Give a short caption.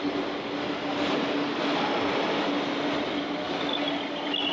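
Radio-controlled model trucks running: a steady mechanical whirr over a constant low hum.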